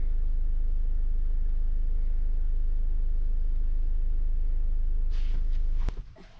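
Gas hob burner roaring steadily under a stovetop toast iron, a loud, even, low rumble that cuts off abruptly about six seconds in.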